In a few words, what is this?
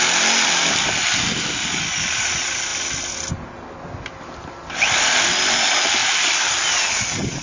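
jigsaw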